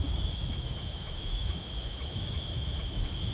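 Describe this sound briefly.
Insect chorus.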